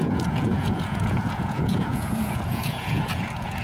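Soft, irregular footsteps of people and a small dog walking on a concrete sidewalk.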